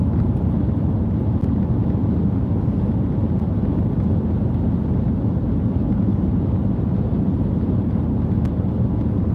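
Steady road and engine rumble heard inside the cabin of a van on the move, even and unchanging throughout.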